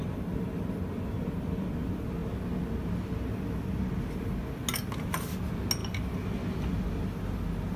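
A few light metal clinks, about four and a half to five and a half seconds in, as steel bar and tools knock against a bench vise holding a red-hot coiled bar being bent. Under them a steady low hum runs throughout.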